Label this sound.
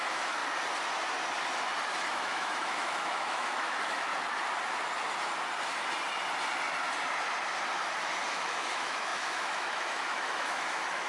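freight train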